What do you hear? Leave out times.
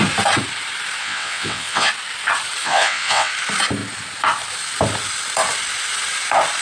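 Minced meat, onions and spices frying in a pan with a steady sizzle, while a metal spoon stirs and scrapes, clinking and knocking against the pan.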